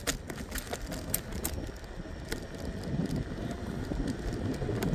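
Riding a scooter at night: a steady low rumble of wind on the microphone and road noise, with a few light clicks and rattles. The rumble grows gradually louder toward the end.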